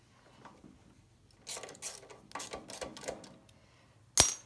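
Socket ratchet clicking in three short runs as bolts are tightened down, then a single sharp clack near the end.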